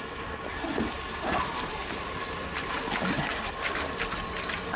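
Light knocks and clinks of steel cooking utensils at a wood-fired clay chulha, over a steady rushing background of the burning fire. One knock comes at the start, a couple more around the middle, and one near the end.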